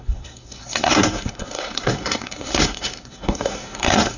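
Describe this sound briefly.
Plastic shrink wrap being torn and crumpled off a cardboard Donruss football trading-card mega box as it is unwrapped and opened. The crinkling comes in irregular spells.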